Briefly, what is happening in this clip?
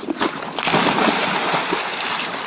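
A dog splashing into an inflatable above-ground pool.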